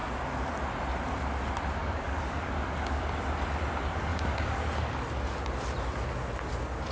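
Steady outdoor background noise: a low rumble under an even hiss, with a few faint clicks.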